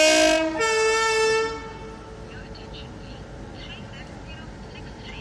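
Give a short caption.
A locomotive air horn sounds loudly as the train approaches.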